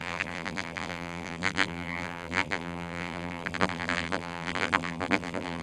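Dry leaves and twigs crunching and rustling as someone scrambles over rocks and leaf litter, in irregular crackles.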